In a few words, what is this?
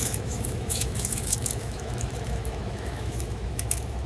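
corn husk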